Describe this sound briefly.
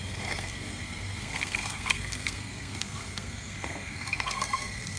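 Radio-controlled Caterpillar 349 model excavator digging shale: a steady whine from its motors under scattered clicks and clatters of the bucket scraping and breaking loose shale.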